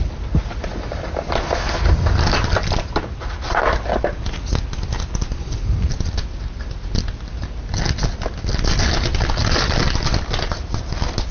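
A foil trading-card pack wrapper being torn open and crinkled by hand, in scattered crackles and rustles, loudest about three and a half seconds in and again for a couple of seconds from about eight and a half seconds in.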